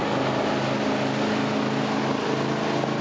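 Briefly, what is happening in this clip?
A MasterCraft X-series tow boat's inboard engine pulls hard from low speed.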